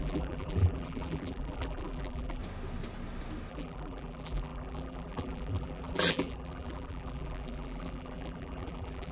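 Mitsubishi Fuso Fighter truck's diesel engine and road noise inside the cab as it drives slowly on a rough wet road, a steady low rumble with scattered light rattles and clicks. About six seconds in, a short, loud burst of noise stands out.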